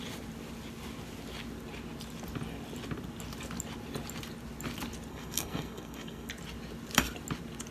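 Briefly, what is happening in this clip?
A person chewing a mouthful of romaine lettuce salad, with faint soft crunching.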